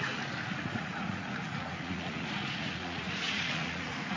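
Steady outdoor background noise: wind on the microphone with a faint low hum underneath, and no distinct event standing out.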